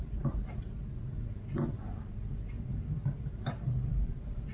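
Clock ticking about once a second in a quiet room, with a few soft knocks, the loudest about two seconds in.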